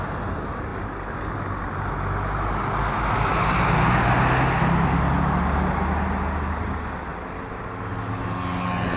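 Road traffic: a motor vehicle drives past, its engine hum and tyre noise swelling to a peak about halfway through and then fading, over steady traffic noise.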